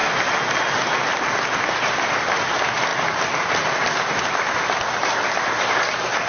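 Audience applauding, steady clapping that dies away in the last second.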